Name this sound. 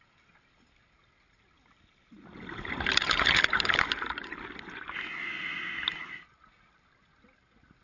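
scuba bubbles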